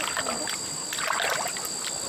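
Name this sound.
water splashing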